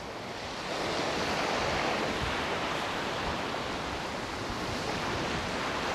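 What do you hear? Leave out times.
Steady rush of wind and sea surf on a windy beach, with gusts buffeting a clip-on lapel microphone.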